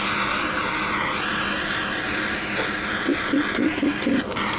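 Handheld butane torch hissing steadily as its flame is swept over wet acrylic pour paint to pop surface bubbles. A few brief low sounds come about three seconds in.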